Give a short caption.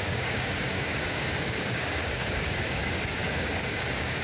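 Steady rushing of flowing water, an even hiss that holds the same level throughout.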